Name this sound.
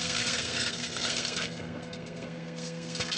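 microwave oven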